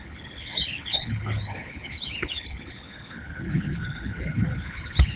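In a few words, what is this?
bird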